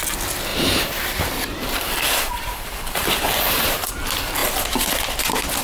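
Crinkling and rustling of silvery plastic packing wrap and cardboard being handled as a phone box is pulled out of a shipping carton, with scattered sharp clicks and crackles.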